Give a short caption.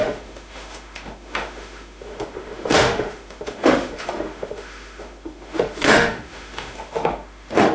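Hand-pressed plastic vegetable dicer snapping shut again and again as onion pieces are forced through its blade grid, each press a sharp clack.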